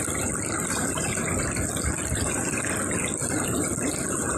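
Small shallow stream babbling steadily over a stony bed.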